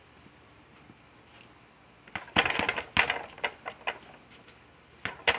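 Gloved punches smacking a Ringside reflex bag on its spring stand: a rapid run of sharp hits starting about two seconds in, a brief pause, then another quick flurry near the end.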